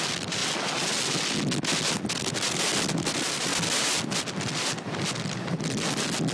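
Wind buffeting the microphone at speed over the steady rumble of inline skate wheels rolling on coarse asphalt, during a fast downhill run.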